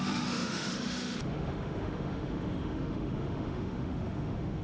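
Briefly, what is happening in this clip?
High-performance offshore powerboat engines running hard at speed, with wind buffeting the microphone and water rushing past the hull.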